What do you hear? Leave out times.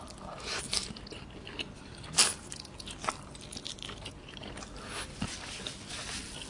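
Close-miked eating of a melted-cheese-topped dumpling: soft wet chewing and mouth sounds, broken by scattered sharp clicks and smacks.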